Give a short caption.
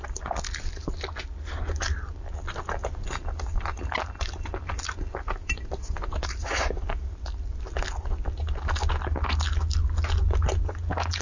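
A person biting and chewing crispy fried food close to a clip-on microphone: a dense run of crunches and crackles, over a deep low rumble.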